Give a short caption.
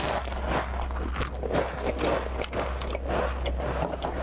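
Plastic snack packaging crinkling and crackling as an egg-yolk biscuit is unwrapped from its box and clear plastic tray.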